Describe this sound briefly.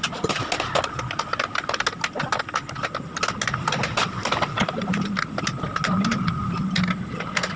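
Irregular small metallic clicks and clinks as hands work the nuts and bolts at the transformer's mounting on a metal amplifier chassis, over a faint steady high whine.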